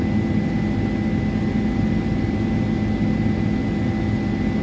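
Helicopter cabin noise in flight: a loud, steady rumble of engine and rotor, with a thin, constant high whine over it.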